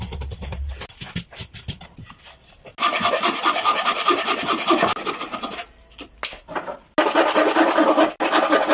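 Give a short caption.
Hand tools working wood: a chisel driven with a hammer in short separate bouts.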